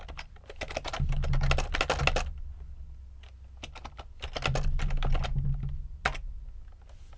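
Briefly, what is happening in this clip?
Typing on a computer keyboard: rapid keystrokes in several quick bursts with short pauses between them.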